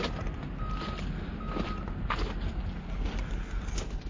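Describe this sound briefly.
Footsteps crunching on gravel.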